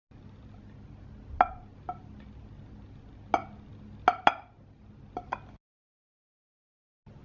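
A small white ceramic ramekin handled in the fingers, clinking sharply about seven times over a faint steady hum. Silence at the very start and for over a second near the end.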